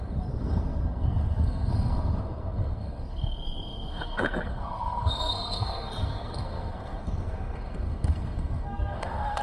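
Basketball game on a wooden indoor court: the ball bouncing and knocking, a few short high squeaks, and players' voices in an echoing sports hall.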